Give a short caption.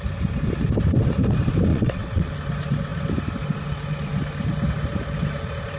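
Kubota DC70 combine harvester's diesel engine running steadily as the tracked machine approaches.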